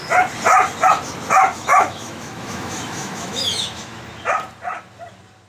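A small dog yapping: six short, sharp barks in quick succession, then two more near the end.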